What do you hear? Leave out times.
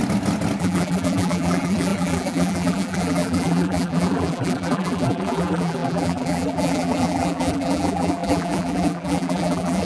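Fox-body Ford Mustang drag car's engine idling steadily.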